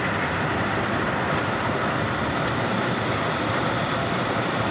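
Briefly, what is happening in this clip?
Steady noise of heavy machinery working in an open-pit quarry: excavator and dump truck engines heard at a distance.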